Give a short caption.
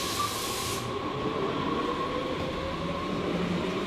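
Red S-Bahn electric multiple unit pulling away close by: its traction motors whine in several tones that rise steadily as it gathers speed, over running noise from the wheels on the rails.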